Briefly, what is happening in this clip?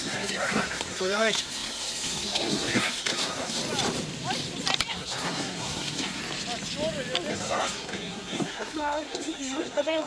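Several people's voices talking and calling out over an outdoor background noise.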